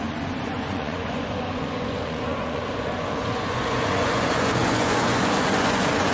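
Engines of a pack of racing karts running around the track, growing louder about three and a half seconds in as the karts come through the nearby turn.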